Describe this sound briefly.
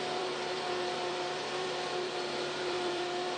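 ATC CNC router machine running.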